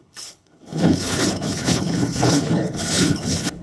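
Stone roller (nora) rubbed back and forth over a stone grinding slab (shil), crushing dry-roasted flattened rice into powder: a gritty grating in repeated strokes. It starts about a second in and stops just before the end.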